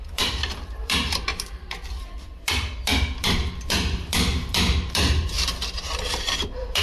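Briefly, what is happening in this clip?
Hand tools working on hard material.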